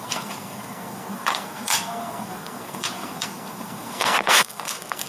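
Sharp plastic clicks and snaps from an airsoft M4A1 being worked or fired: single clicks spread out, then a quick run of several about four seconds in.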